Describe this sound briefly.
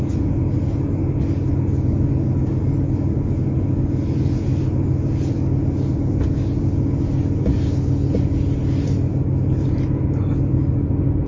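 Vehicle engine idling steadily, heard as a constant low hum from inside the cab.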